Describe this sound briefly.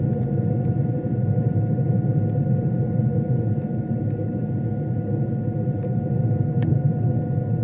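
Boeing 777 airliner cabin noise.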